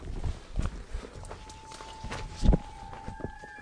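Footsteps through brush and dry leaves, with scattered crackles of twigs and one sharper knock near the middle. A faint steady high tone sets in after about a second and a half and holds.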